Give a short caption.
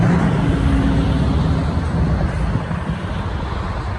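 Steady road traffic noise, with a TTC subway train approaching on the open track and passing close by.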